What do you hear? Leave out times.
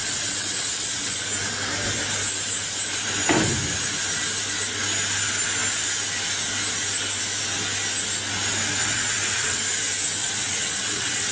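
Automatic circumferential seam welding machine for gas cylinders running: a steady mechanical whir and hiss.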